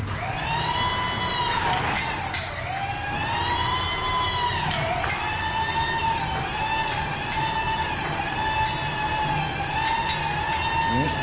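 A power tool's electric motor, a screw gun or drill, running at high speed with a steady whine. Its pitch sags briefly every second or two as it takes load.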